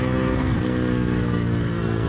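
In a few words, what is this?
motorcycle engine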